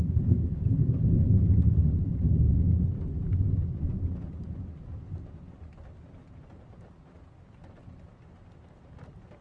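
Thunder rumbling: a deep rumble that comes on suddenly, is loudest for the first few seconds, then dies away slowly.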